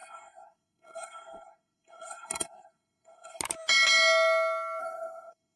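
A rose-ringed parakeet gives four short chattering calls. Two sharp clicks follow, then a loud bell-like metallic ding that rings out for about a second and a half.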